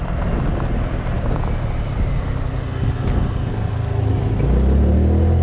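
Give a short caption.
Motorcycle engine running under way while being ridden.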